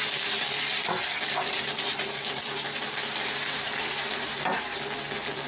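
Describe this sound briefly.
Cold sugar syrup ladled onto hot, freshly baked walnut baklava, sizzling as it hits the pastry.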